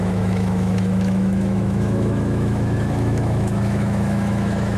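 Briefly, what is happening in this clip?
Kubota utility vehicle's engine running at a steady speed while driving across a field, a loud, even drone with the rumble of the ride over rough ground.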